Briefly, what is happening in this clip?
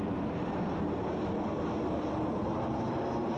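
Airbus A319 jet airliner on final approach, its engines at low approach power.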